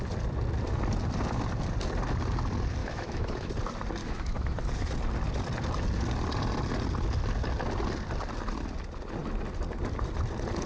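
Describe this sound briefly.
Mountain bike descending a dirt forest trail at speed: a continuous rush of wind buffeting the microphone over the rolling noise of the tyres, with frequent small knocks and rattles from the bike over the bumps.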